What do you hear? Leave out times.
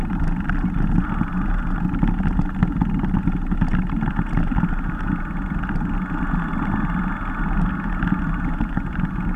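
Riding noise from a camera carried along a rough dirt trail behind a mountain biker: a steady rush of wind on the microphone and rattling over the ground.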